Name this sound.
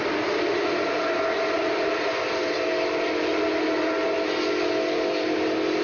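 steam whistle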